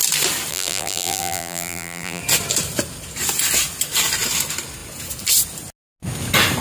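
Wood cooking fire crackling in irregular sharp snaps and clicks, with firewood being shifted by hand. The sound drops out completely for a moment about five and a half seconds in.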